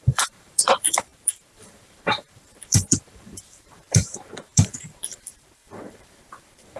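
Irregular, fairly faint clicks and taps, bunched around the first second and sparser after, from handwriting being drawn onto a computer whiteboard with a pointing device.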